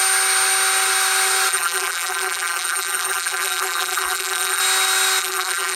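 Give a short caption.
Cordless drill running steadily at constant speed, a fixed whine over a hiss, as its bare rubber sanding drum is held against a Linotype keyboard cam whose gummed bearing still won't turn.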